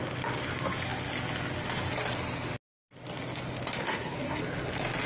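Omelette frying in a tri-ply stainless steel fry pan: a steady sizzle with a few light clicks of a wooden spatula against the pan. The sound cuts out for a moment just past halfway, then the sizzle resumes.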